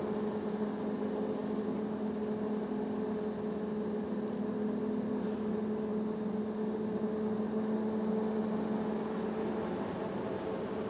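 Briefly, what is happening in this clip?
Volvo EC380E tracked excavator's diesel engine running steadily at working revs while it loads a tipper truck, a constant engine drone with a steady hum.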